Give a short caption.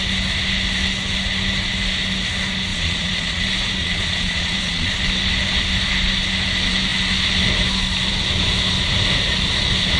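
A boat's engine running steadily at cruising speed, a constant drone, over wind noise and water rushing past the hull.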